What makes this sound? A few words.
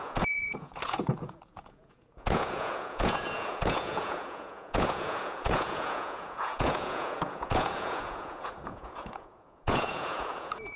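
shotgun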